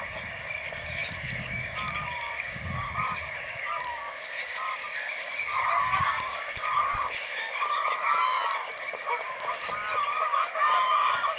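Dense, overlapping chorus of calls from a large roosting flock of waders, black-tailed godwits among them, mixed with honking geese. The calling grows busier about five and a half seconds in.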